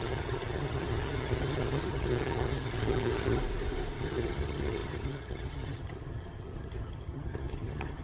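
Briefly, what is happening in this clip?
Wind rumbling on a bicycle-mounted GoPro's microphone, together with the bike's tyres running on pavement.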